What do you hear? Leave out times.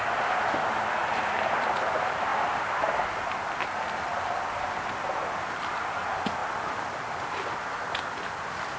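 Steady outdoor background noise: an even rush.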